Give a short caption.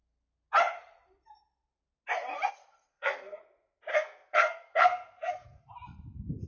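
Black-and-white puppy barking at a kitten.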